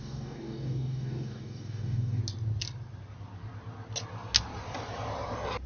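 Small metal parts and hand tools handled on a wooden workbench: a few sharp clicks about halfway through and a short scrape near the end, over a steady low hum.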